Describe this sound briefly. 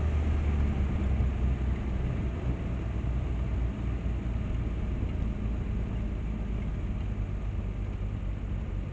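Motorcycle and trike engines rumbling as a line of bikes rides past.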